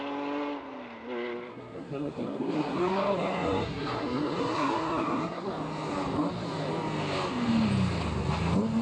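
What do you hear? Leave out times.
BMW E36 Compact rally car with an M3 straight-six engine accelerating hard on several passes, revving up through the gears with a sudden drop in pitch at each gear change.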